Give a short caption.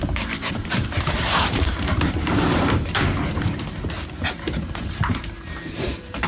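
Nine-week-old Pyredoodle puppies panting as they scamper about.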